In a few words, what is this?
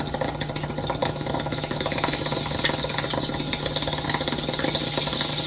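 bong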